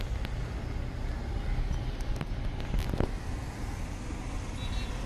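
Steady low outdoor background rumble with a few sharp clicks, the loudest about three seconds in.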